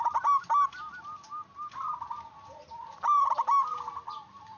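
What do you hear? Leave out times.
Zebra dove (perkutut) cooing.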